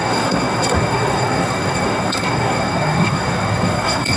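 Three short sharp clicks over a faint steady background hiss: one about a second in, one halfway through, and a much louder one near the end.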